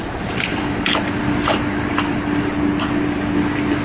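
Chef's knife slicing the top off a whole head of garlic on a plastic cutting board: about five short crunches and clicks as the blade cuts through the cloves and meets the board, over a steady hum.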